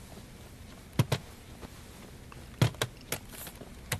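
A few light knocks and clicks, several in close pairs, as laptops are set down on a conference table and people settle into their chairs.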